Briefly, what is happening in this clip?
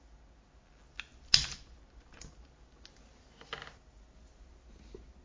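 A few short, sharp clicks and taps from handling small workshop tools: a micromotor polishing handpiece and a bottle.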